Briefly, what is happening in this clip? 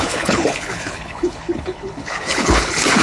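Water splashing in a swimming pool as a child swims.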